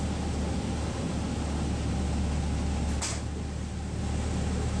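Interior sound of a 2012 Gillig Low Floor transit bus: the engine runs with a steady low hum as the bus pulls up and stops. There is a single click about three seconds in and a short burst of air hiss near the end.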